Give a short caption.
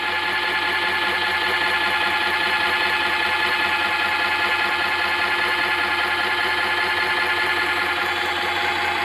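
Electric lift motor of a Glide 'n Go XR power seat lift running with a steady whine as it raises the empty seat up into its stowed lock position.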